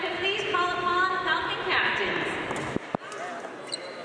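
A woman's voice announcing over a microphone, with a sharp click about three seconds in, after which the sound is quieter.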